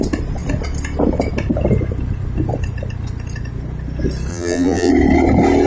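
Motorcycle moving at low engine speed with irregular clinks and rattles. About four and a half seconds in, the engine picks up and grows steadily louder.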